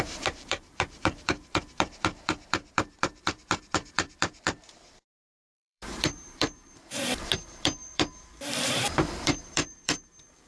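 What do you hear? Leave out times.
A small wood chisel struck by a mallet, chopping into a clamped wooden block.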